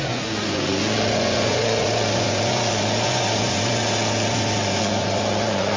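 Lamborghini Aventador's V12 engine dropping back from a rev to a steady idle as the car creeps forward, then revving up near the end.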